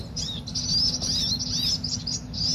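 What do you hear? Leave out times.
Small songbirds chirping: a dense, unbroken run of fast, high, repeated twittering notes, typical of a bird-lure call recording for small birds such as prinias and flowerpeckers.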